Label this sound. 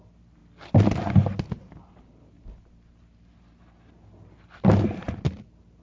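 packing peanuts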